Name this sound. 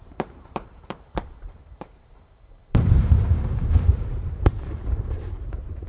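fireworks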